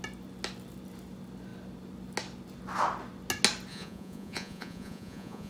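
Kitchen knife cutting through soft steamed khaman dhokla on a plate: several sharp clicks of the blade meeting the plate, the loudest just after three and a half seconds in, and a short soft swish as it slices through the spongy cake. A steady low hum runs underneath.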